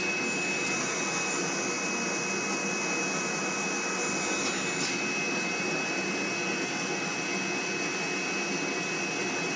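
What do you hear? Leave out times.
Jinbao flatbed screen printing machine running.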